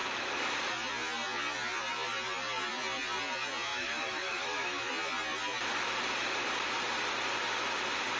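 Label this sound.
hiss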